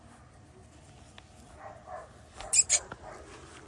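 Malinois puppy making faint little dog sounds while held in a hand, with a brief sharp, high-pitched sound a little under three seconds in.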